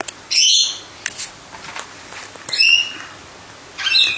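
A piglet letting out short, high-pitched squeaks three times while it plays: about half a second in, near the middle and near the end, with a few light clicks between them.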